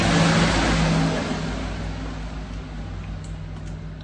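A motor vehicle passing close by, loudest in the first second and fading away over the rest.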